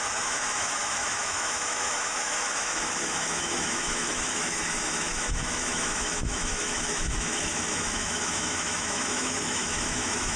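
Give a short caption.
Corded drill spinning a water-cooled diamond-coated hole saw, grinding steadily through aquarium glass.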